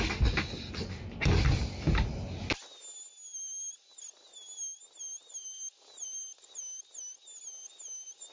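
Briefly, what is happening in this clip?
Knocks and clatter as a handheld electric router and a timber beam are handled on a wooden floor.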